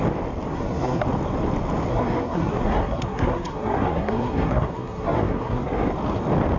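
Wind rushing and buffeting over a camera microphone on a road bicycle riding at speed, a steady low rumble with a few faint ticks about two and a half seconds in.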